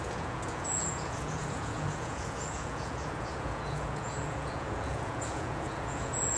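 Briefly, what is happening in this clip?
Small songbirds giving a few short, very high, thin chirps.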